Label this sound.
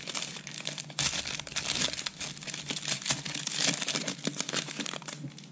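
card pack wrapper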